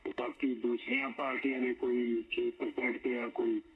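Speech only: a person talking steadily, the voice thin and cut off above about 4 kHz, like a caller heard over a telephone line.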